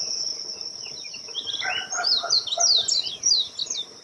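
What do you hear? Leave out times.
Outdoor ambience of several birds chirping and calling over a steady high insect trill.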